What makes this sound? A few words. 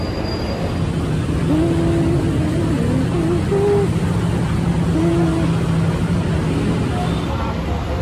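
train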